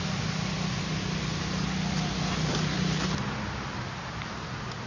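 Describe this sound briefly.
Motorbike traffic noise: a steady low engine hum with a general hiss.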